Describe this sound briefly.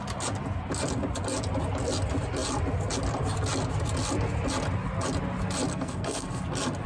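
Socket ratchet clicking in quick runs as a bolt at the top of a newly fitted aluminium radiator is turned, with pauses between runs.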